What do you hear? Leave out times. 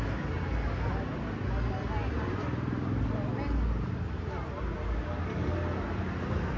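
Busy street ambience: a steady rumble of motor traffic with people talking indistinctly.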